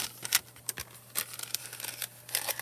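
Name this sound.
foil sheet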